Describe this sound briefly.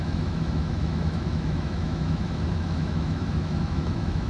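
Steady cabin noise inside an Airbus A380 descending on approach with flaps extended: a constant low rumble of engines and airflow with a steady hum.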